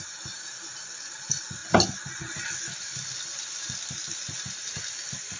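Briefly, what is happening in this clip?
Onion-tomato masala sizzling in oil in a pan on a gas stove, a steady hiss, with scattered knocks and scrapes of a spoon stirring and tapping against the pan.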